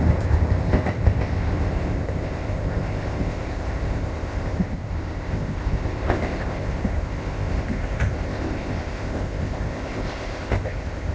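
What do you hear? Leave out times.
Kotoden Kotohira Line electric train running along the track, heard from inside the front of the car: a steady rumble of wheels and running gear, with scattered clicks as the wheels pass over rail joints.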